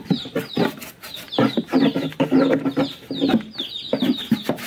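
Chickens clucking repeatedly close by, with a longer pitched call in the middle, mixed with short scraping strokes of a brush and stick on the inside of a wooden beehive box.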